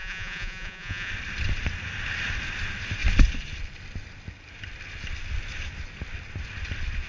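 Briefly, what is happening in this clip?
Mountain bike descending a rough dirt trail, picked up on a helmet camera: tyres rumbling and the bike rattling over the bumps with constant jolts, under a hiss that swells and fades.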